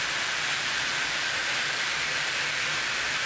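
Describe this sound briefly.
A steady, loud hiss of noise, strongest in the upper-middle range, with a faint low hum beneath; it does not change.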